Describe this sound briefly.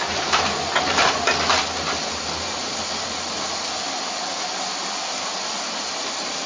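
LEGO City trains' battery-powered motors whirring as they run on plastic track, with wheels rattling over the joints. The sound swells as a train passes close and fades as it moves away.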